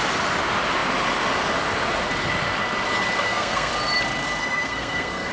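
Road traffic passing over a Dutch level crossing against a steady rushing noise, while the crossing's warning bells ring, growing clearer from about halfway through as the barriers begin to come down.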